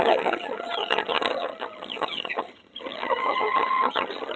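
A crowded flock of laying hens clucking while they feed, many short overlapping calls with a couple of longer, drawn-out calls a little after the middle. The sound cuts out for an instant about two and a half seconds in.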